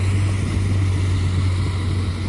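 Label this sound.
diesel train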